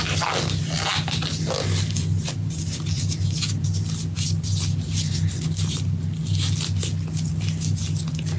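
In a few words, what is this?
rustling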